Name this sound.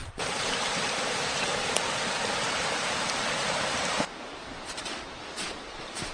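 stream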